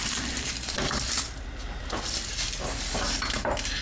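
Garlic cloves handled at a wooden cutting board and a ceramic garlic keeper: three sharp knocks and clinks, at the start, about a second in and near the end, with a light papery rustle of garlic skins between them.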